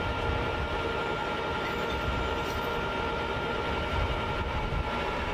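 Remote-control model tow truck's winch running steadily with a whine and low rumble as it hauls a model truck up out of the water on its cable.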